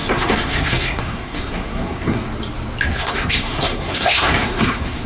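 Shallow water splashing in a plastic infant bathtub as a baby kicks and moves, a string of short splashes with the loudest about three and a half seconds in.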